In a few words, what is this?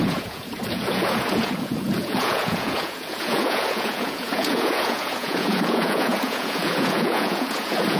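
waves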